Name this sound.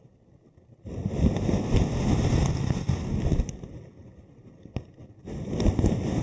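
plastic bag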